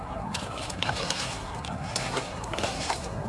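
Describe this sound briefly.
A hooked speckled trout splashing and thrashing at the water's surface.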